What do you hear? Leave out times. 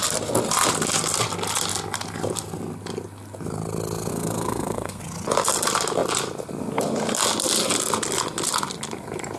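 A domestic cat purring steadily, close by, with irregular bursts of knocking, rattling and rustling as it noses a plastic ball feeder across a wooden floor.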